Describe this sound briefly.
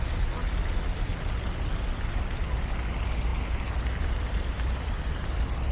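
Steady splashing hiss of a spray fountain falling into a pond, with a low rumble underneath.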